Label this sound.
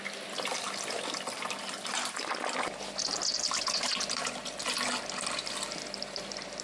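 water spray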